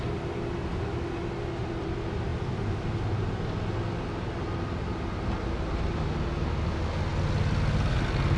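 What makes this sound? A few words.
utility vehicle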